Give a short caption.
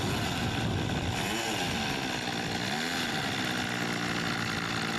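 Small model-airplane engine of an RC plane taxiing, its pitch rising and falling a few times.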